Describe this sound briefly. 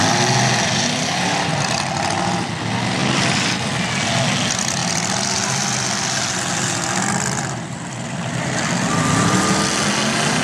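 Several demolition derby cars' engines running in the arena, idling and revving up and down.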